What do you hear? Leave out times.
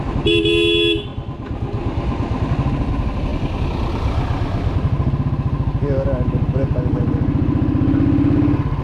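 Royal Enfield motorcycle engine running steadily while riding, rising and falling with the throttle.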